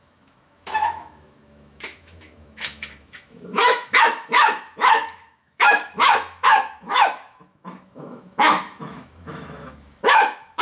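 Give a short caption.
Beagle puppy barking repeatedly at a toy car, short high barks in quick runs of three to six.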